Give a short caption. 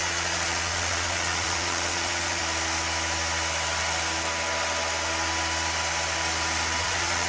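Five-axis CNC stone machine's water-cooled cutting disc grinding through a marble block: a loud, steady machine noise with a constant high whine over a deep hum.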